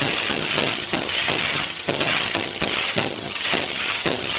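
Fireworks going off continuously: rapid overlapping bangs and pops over a dense crackling fizz.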